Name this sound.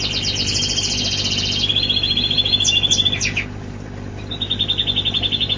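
bird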